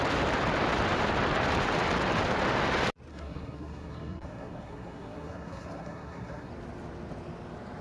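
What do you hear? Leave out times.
A vehicle engine running while driving.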